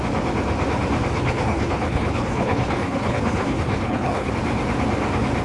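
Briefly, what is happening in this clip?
A tour boat's engine running steadily as the boat travels along the water: an unbroken engine drone with a few constant tones.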